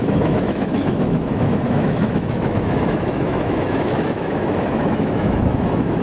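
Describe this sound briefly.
Freight train cars rolling past, a loud steady rush with the wheels clacking over the rail joints.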